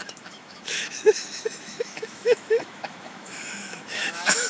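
Dog giving a run of short, high whining yelps, about six in quick succession over a second and a half, as it begs to have a ball thrown for fetch.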